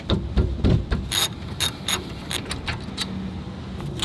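Ratchet wrench clicking in short irregular runs as the 14 mm brake caliper bolts are backed out, with a sharper clack near the end.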